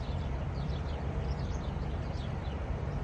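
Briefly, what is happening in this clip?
Steady low rumble of parked semi-trucks' diesel engines idling.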